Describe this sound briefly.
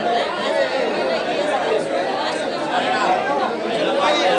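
Several people talking over one another: mixed, overlapping conversation among a seated group.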